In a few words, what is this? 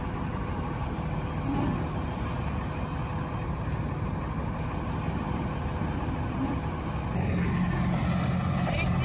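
truck engine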